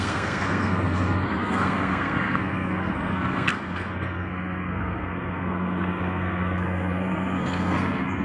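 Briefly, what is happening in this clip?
Komatsu PC200 hydraulic excavator's diesel engine running with a steady drone while it digs, with a few knocks and scrapes from the bucket working the soil.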